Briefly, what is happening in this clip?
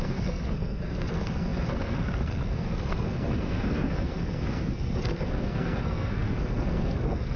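Steady, loud wind buffeting the microphone with a deep rumble, and faint small clicks scattered through it.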